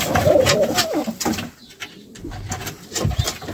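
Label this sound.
pigeon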